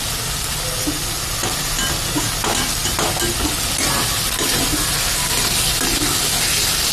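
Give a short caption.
Small whole potatoes and spice paste sizzling in hot oil in a metal kadai, with a flat metal spatula scraping and knocking against the pan as they are stirred.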